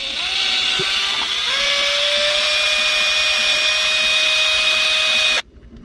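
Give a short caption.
Power drill boring a hole into a small wooden lure body.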